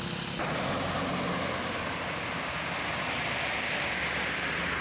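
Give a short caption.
Road traffic passing close by on a downhill road: loaded sugarcane trucks, a car and motorcycles go by one after another, the tyre and engine noise swelling and fading with each pass.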